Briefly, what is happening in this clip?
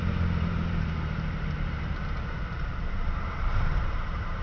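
Cessna U206G Stationair's six-cylinder engine and propeller droning steadily inside the cockpit.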